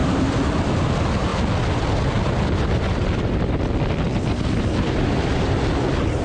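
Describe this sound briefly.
Supermoto motorcycle engine at racing speed, its pitch climbing through each gear and dropping at the shifts, several times over, with heavy wind noise on the onboard microphone.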